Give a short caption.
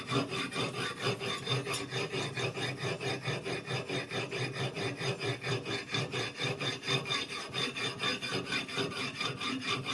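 Whetstone on a guided-rod sharpening system scraping back and forth along the steel edge of a Chinese chef's knife in quick, steady strokes.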